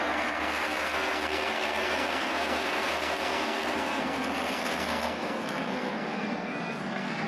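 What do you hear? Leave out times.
Several auto race motorcycles' engines running hard together, a dense, steady mix of engine tones.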